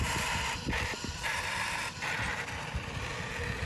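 Small electric drive motor of a toy Ducati RC motorcycle whining steadily as it runs, dropping out briefly about a second in and again at two seconds, over a low irregular rumble.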